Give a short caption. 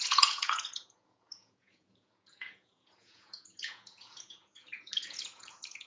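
Milk sharbat with jelly cubes splashing and pouring as it is scooped into a plastic cup and ladled in a steel bowl, in two spells.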